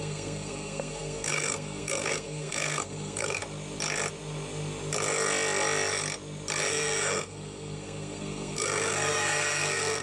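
Bench grinder running with a steady hum while a twist drill bit, held in a sharpening jig, is pressed against the white grinding wheel to sharpen its cutting edge: several short grinding scrapes from about a second in, then two longer grinding passes.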